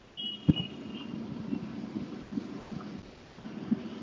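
Low, uneven rumble of a car interior picked up by a video-call participant's open microphone. About half a second in there is a short high beep, and a sharp click comes just after it.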